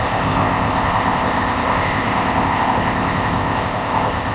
interior train subway underground metro exits tunnel and arrives at overground station
above-ground, arrival, arrive, arrives, field-recording, interior, light-rail, metro, overground, station, subway, train, travel, travelling, tunnel